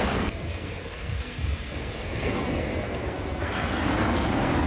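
Sea waves washing ashore, with wind rumbling on the microphone.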